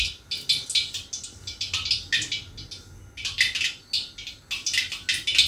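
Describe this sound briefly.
A hand rubbing and crumbling dry gram flour with a little oil in a stainless steel bowl, working the oil into the flour before water is added. A quick, irregular dry rustling scrape, fingers brushing the flour against the bowl.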